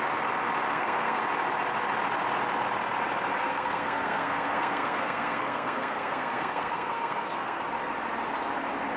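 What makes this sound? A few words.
engine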